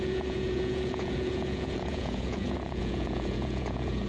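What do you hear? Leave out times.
Car engine and tyre noise on a wet road, heard from inside the cabin while driving.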